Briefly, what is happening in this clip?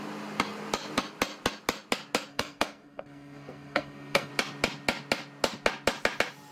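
Mallet striking the top of a wooden table leg, driving it down into a glued joint in the frame rail.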